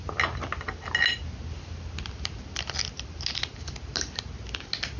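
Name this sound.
lipstick case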